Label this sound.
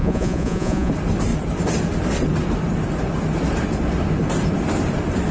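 train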